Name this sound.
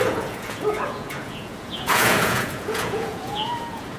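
dog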